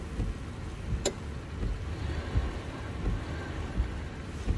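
Uneven low rumble of wind buffeting the microphone over the engine of a Jeep Grand Cherokee running on a muddy slope, with one sharp click about a second in.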